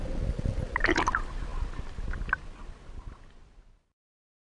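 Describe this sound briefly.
Dolphins whistling underwater: high rising and falling whistles and trains of quick clicks over a gurgling water rush.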